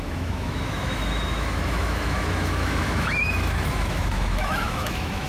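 Low rumble of road traffic that swells through the middle and eases off near the end, with a short high rising squeal about three seconds in.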